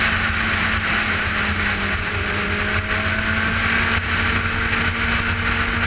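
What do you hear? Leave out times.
Honda CBR600RR inline-four engine running at highway speed under loud, steady wind rush on the microphone.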